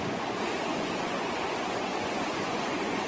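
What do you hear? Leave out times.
River water rushing and churning over rocks in shallow rapids, a steady, loud rush that never lets up.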